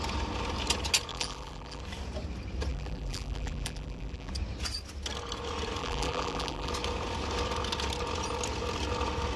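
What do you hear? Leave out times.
Bench drill press running with a steady low motor hum while its bit drills into the metal arm of a pair of pliers.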